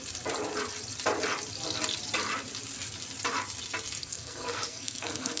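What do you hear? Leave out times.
Chopped onions and green chillies sizzling in oil on a hot tawa griddle, while a steel spatula stirs and scrapes them across the pan in many short strokes.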